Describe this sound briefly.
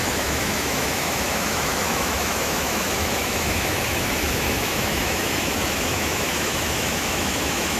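Waterfall pouring into a rocky plunge pool: a loud, steady rush of falling water.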